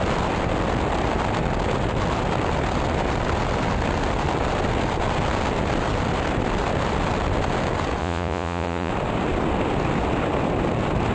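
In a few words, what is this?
train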